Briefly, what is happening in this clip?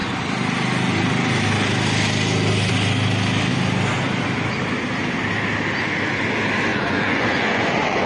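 Road traffic passing.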